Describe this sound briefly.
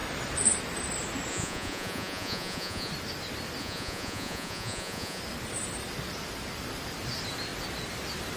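Forest ambience.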